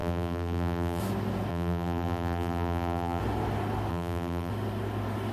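A steady low mechanical hum with an even hiss above it, unchanging throughout.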